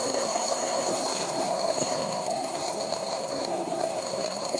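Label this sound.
model steam locomotive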